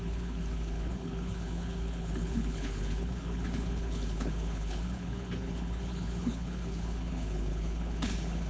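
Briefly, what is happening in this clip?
Doosan DX140W wheeled excavator's diesel engine running steadily under working load as the machine digs, with a few sharp knocks along the way.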